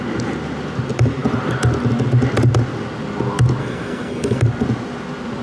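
Laptop keys being typed, a few separate clicks spread out over several seconds, over low room noise.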